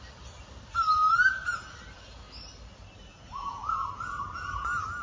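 Asian koel calling: a short wavering call about a second in, then a run of quick rising-and-falling notes from about three and a half seconds in.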